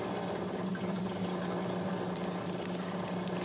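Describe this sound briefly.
Newborn Ragdoll kittens nursing, with faint wet suckling clicks and a few tiny squeaks over a steady low hum.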